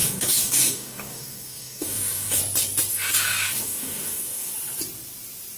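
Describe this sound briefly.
Automated wiring-harness production machinery at work: repeated sharp clicks and short hisses of pneumatic valves and cylinders, over a faint hum of robot-arm motors.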